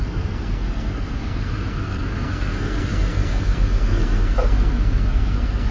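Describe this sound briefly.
Road traffic.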